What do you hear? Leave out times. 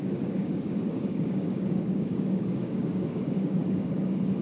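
Airbus A319 cabin noise on final approach: engine and airflow running as a steady roar with a constant low drone, heard inside the cabin from a window seat beside the engine.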